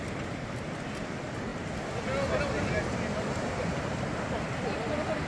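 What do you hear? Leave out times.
Lake Superior waves breaking and washing up the shallows of a sandy beach, a steady rush of surf and sloshing water around people wading with a seine net.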